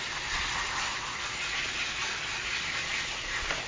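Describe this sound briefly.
Water spraying from a hose spray nozzle, rinsing a small dog's wet coat in a steady hiss.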